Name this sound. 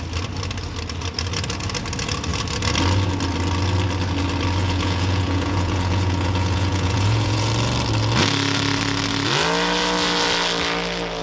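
dragster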